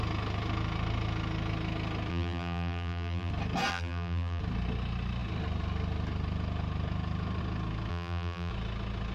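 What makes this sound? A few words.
backhoe engine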